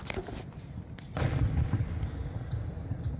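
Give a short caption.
Aerial fireworks bursting.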